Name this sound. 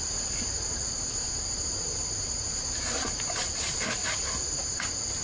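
insects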